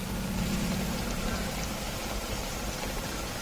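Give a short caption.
Batter-coated pumpkin-flower pakoras deep-frying in hot oil: a steady sizzle, with a couple of faint clicks.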